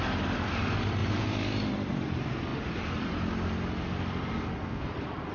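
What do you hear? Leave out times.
The GE90-115B turbofan engines of a Boeing 777-300ER running loudly and steadily as the airliner lines up and starts its takeoff roll, mixed with road traffic noise.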